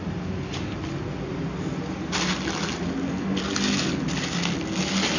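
Crinkling and rustling of a clear plastic bag of toy molds and utensils being handled, starting about two seconds in and going on in bursts, over a low steady hum.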